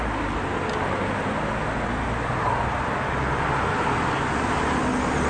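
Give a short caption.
Road vehicles' engines at a closed level crossing.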